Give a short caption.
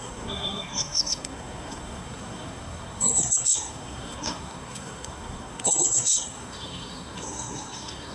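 Songbirds calling.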